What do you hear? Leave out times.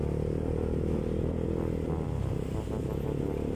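Motorcycle engine running as the rider pulls away and rides through traffic, with a steady drone that holds throughout.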